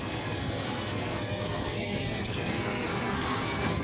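Concrete pump truck running while pumping concrete into the foundation forms: a steady rushing noise with a low engine hum underneath.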